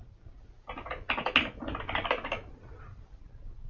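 Computer keyboard typing: a quick burst of keystrokes starting about a second in and lasting just under two seconds.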